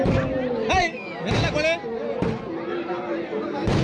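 Firecrackers going off in about five sharp bangs at irregular intervals, over a crowd talking.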